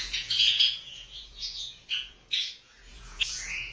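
White Java sparrows in a colony chirping, a run of short, high chirps from the flock.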